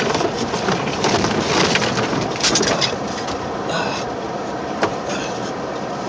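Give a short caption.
Steady engine and tyre noise inside a truck cab on a snow-covered road.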